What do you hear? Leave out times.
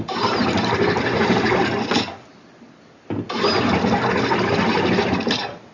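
SodaStream Spirit soda maker carbonating a bottle.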